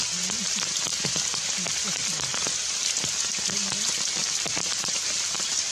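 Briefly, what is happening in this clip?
Heavy rain falling on forest leaves: a steady hiss packed with the patter of individual drops.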